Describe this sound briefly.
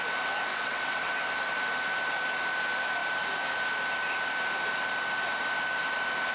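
Fire engines' engines running steadily, with a constant high whine over the engine noise. The sound changes abruptly several times where shots are cut together.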